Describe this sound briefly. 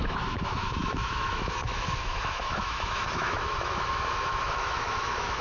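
Stiff-bristled broom scrubbing the wet, soapy concrete wall of a water tank in rapid repeated strokes.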